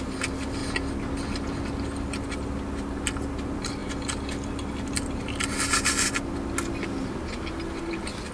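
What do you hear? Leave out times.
Steady low engine hum heard inside a car's cabin.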